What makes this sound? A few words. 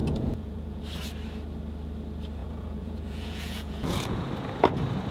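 car interior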